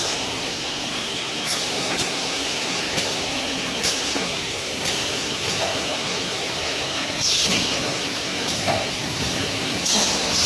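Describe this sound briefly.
Toilet-paper roll bundle wrapping machine running.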